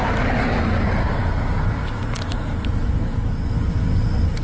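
Road traffic passing on a highway: the tyre and engine noise of cars going by, swelling and fading.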